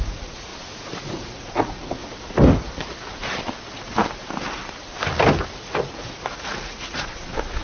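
Footsteps in snow and the clicks and knocks of a Nissan X-Trail's driver door being opened as someone climbs into the seat, with a sharp knock about two and a half seconds in.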